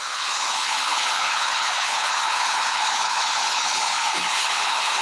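Handheld hair dryer blowing steadily as hair is dried and brushed, coming up to full blow at the start and dropping in level near the end.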